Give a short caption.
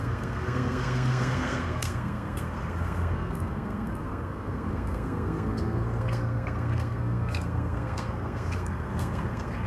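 Close-miked chewing of soft stuffed naan bread, with many small wet mouth clicks and smacks.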